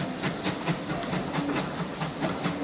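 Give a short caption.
Steam locomotive approaching and passing.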